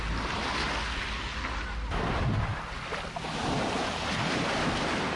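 Small waves washing up onto a pebble beach and drawing back, swelling twice, with wind rumbling on the microphone.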